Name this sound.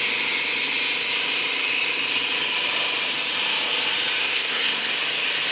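roll forming machine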